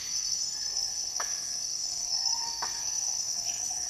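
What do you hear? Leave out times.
Tropical rainforest ambience: a steady high-pitched insect drone.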